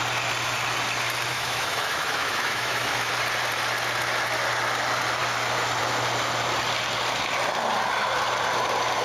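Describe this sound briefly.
O-gauge electric model trains running on three-rail track: a steady rolling whir of wheels and motors.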